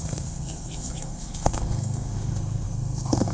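Fresh strawberries dropped into a thin clear plastic tub, giving a quick cluster of light knocks near the end, with a single click a couple of seconds before.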